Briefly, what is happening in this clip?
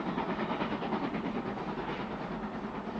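Steam-hauled train approaching, its sound growing steadily louder throughout.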